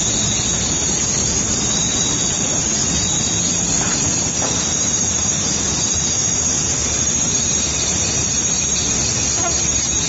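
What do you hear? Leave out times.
Night-time insect chorus of crickets: a steady, high-pitched, unbroken trill.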